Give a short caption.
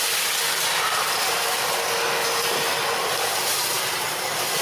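Outdoor forest ambience.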